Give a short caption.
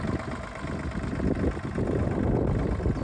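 Iseki Sial 15 compact tractor's diesel engine idling steadily.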